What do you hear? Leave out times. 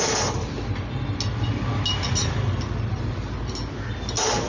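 A flat hand scraper scraping and clinking as it spreads thick white putty (resin with aerosil and calcium powder) into a gel-coated fiberglass mould.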